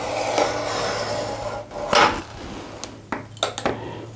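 Utility knife scoring the laminate coating of a worktop along a metal straightedge: a faint scratching draw, then one sharper scrape about two seconds in, followed by a few light clicks. The scoring is done so that the coating won't chip out when the board is sawn.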